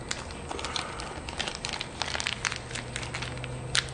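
Plastic parts bags and foam packing sheet crinkling and crackling as they are handled and opened, in irregular quick rustles. A faint steady low hum comes in about two and a half seconds in.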